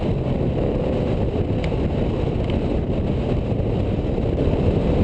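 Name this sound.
car exhaust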